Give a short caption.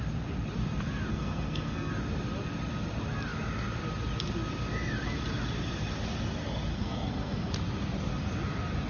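Outdoor ambience: a steady low rumble with a faint steady high hum, faint distant voices, and a few sharp clicks.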